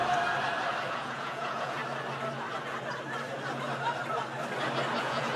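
Studio audience laughing, a dense crowd laugh.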